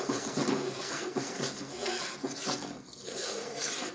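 A metal spoon stirring milk in a large metal pot, scraping and knocking against the pot's bottom and sides in irregular strokes.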